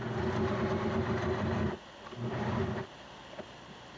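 Electric sewing machine running faintly in two short bursts, the first about a second and a half long and the second under a second, stitching a seam through layered fabric.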